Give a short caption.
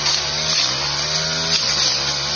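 Backpack brush cutter with a Honda GX four-stroke engine running at high revs, its metal blade swishing and chopping through dense weeds and brush. The engine note dips slightly now and then as the blade takes load.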